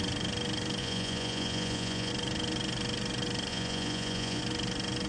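A quiet, steady drone of several held tones over a faint hiss, unchanging throughout.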